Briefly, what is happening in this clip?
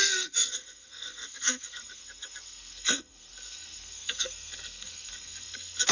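A staged fight.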